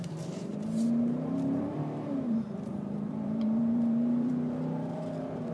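A 2007 Ford Expedition's 5.4-litre V8 heard from inside the cabin while accelerating. The engine note climbs, drops about two seconds in as the transmission shifts up, then rises again and eases off near the end.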